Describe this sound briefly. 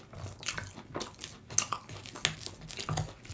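Close-miked chewing and wet mouth sounds of eating stretchy cheese with hashbrown, with many small clicks, smacks and soft crunches.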